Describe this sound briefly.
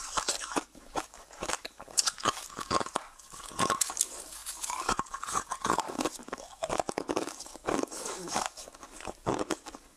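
A person biting and chewing crunchy blue swirl-shaped sweets close to a clip-on microphone.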